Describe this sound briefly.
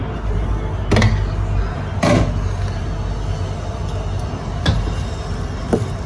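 A wooden spatula knocking against a pan of vegetables in steaming broth as they are stirred: five sharp knocks.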